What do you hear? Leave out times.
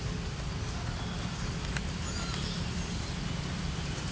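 Outdoor forest ambience.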